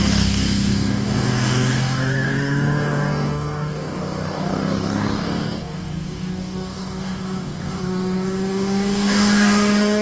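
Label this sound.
motorcycle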